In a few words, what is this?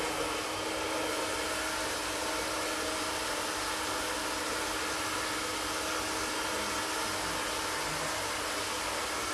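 blower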